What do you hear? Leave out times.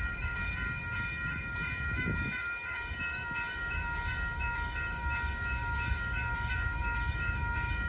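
Level-crossing warning bell ringing steadily while a diesel locomotive approaches.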